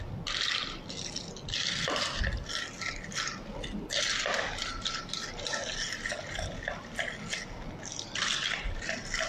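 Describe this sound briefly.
A long spoon stirring an iced drink in a tall glass: ice rattling and clinking against the glass in irregular bouts.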